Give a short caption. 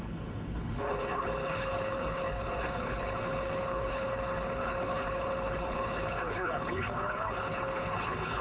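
Road and tyre noise inside a moving car.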